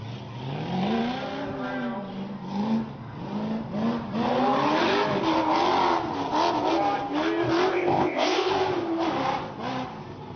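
Off-road race buggy's engine revving up and down repeatedly as it is driven through a dirt obstacle course, its pitch rising and falling with the throttle and louder from about halfway in.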